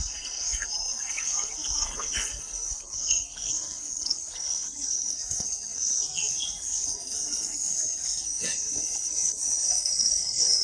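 A steady, high-pitched chorus of insects chirring from the surrounding forest, with low rumbling handling noise underneath.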